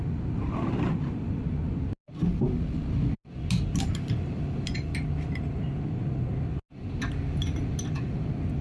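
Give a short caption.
Scattered light metal clinks and taps from a spanner and a truck power take-off unit being handled on a steel-plate bench, over a steady low hum.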